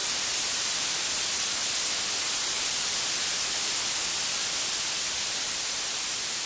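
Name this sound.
white noise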